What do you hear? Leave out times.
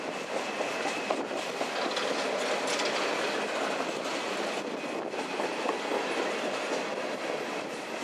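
Empty open-top coal cars of a freight train rolling past on a downgrade: a steady rumble and rattle of steel wheels clicking over the rail joints.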